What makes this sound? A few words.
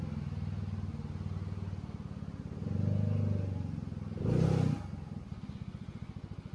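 scooter engine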